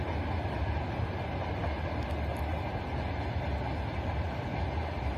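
Steady low rumble with an even hiss over it, unbroken and without distinct events.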